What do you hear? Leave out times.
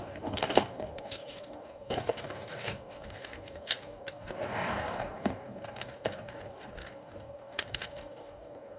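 Scattered light clicks and short rustles from model railway wagons being handled, with a faint steady hum underneath.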